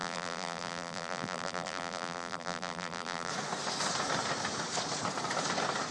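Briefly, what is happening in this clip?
Hudswell Clarke 0-6-0ST saddle tank steam locomotive working with a train of coaches, its exhaust and wheels clacking over rail joints building to a loud, steady passing noise.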